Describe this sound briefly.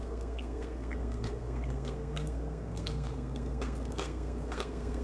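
Close-miked chewing and biting of a blackened mahi mahi fish taco in a soft flour tortilla, with many scattered small mouth clicks and smacks. A steady low hum runs underneath.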